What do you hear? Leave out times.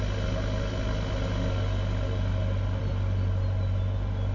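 A 4WD's engine running as the vehicle is driven slowly along a dirt bush track, with a steady low drone.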